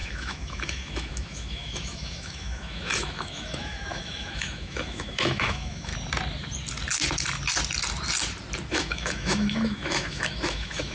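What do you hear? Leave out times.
A person chewing and crunching raw leafy greens and other food close to the microphone, with many small crisp bites and mouth clicks.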